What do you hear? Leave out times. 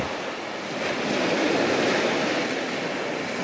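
Sea waves breaking and washing up the beach.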